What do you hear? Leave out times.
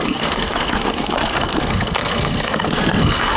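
Mountain bike rolling over a loose gravel and stone track: tyres crunching on stones and the bike rattling.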